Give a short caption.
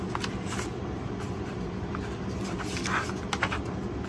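Paper pages of a printed photo zine turned by hand: scattered soft rustles and short page flicks.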